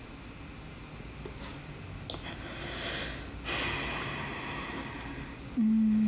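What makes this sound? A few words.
clay scraping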